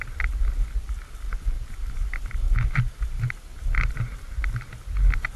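Skis running down a groomed slope of fresh snow, heard as a steady low rumble with irregular short scraping clicks from the skis on the snow.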